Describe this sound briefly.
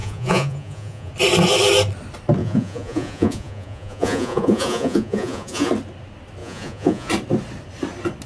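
Cordless drill running in several short bursts, driving screws into wooden drawer-runner strips, with clicks and knocks of laminated particleboard drawer parts being handled and fitted in between.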